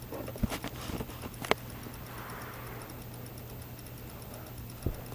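A few scattered light knocks and taps, about a second apart near the start and once more near the end, over a steady low hum.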